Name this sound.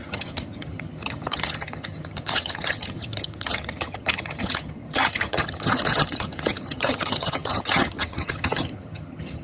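card pack wrapper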